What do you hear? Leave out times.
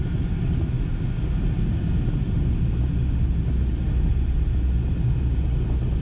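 Steady low rumble of a car driving along a highway at road speed: engine and tyre noise.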